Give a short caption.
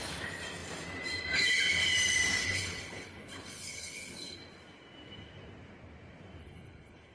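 New York City subway train running on the elevated steel structure of the IRT White Plains Road Line, its wheels squealing at several high pitches over a heavy rumble.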